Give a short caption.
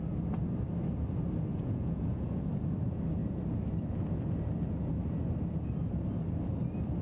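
Steady cabin noise inside an Airbus A330-200 in flight: the low, even drone of its jet engines and the rush of air past the fuselage, heard from a window seat over the wing.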